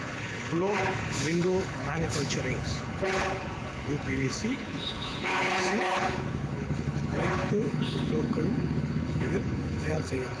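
People talking, with a steady horn toot lasting under a second about five seconds in and a low steady hum later on.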